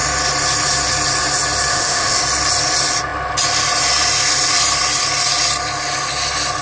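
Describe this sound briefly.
A wood lathe spinning a pen blank while hand-held 220-grit sandpaper is pressed against it: a steady motor hum under the hiss of the abrasive on the turning wood, the hiss letting up briefly a few times.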